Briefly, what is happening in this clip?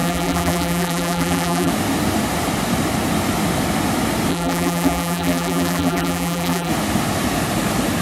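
Small waterfall pouring over a rock ledge into a pool: a steady, even rush of falling and splashing water.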